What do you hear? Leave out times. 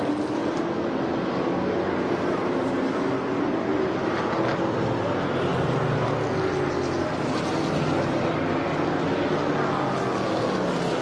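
A pack of Thunder Car class stock cars racing on a paved oval, several engines running hard at once, their pitch rising and falling as the cars go round.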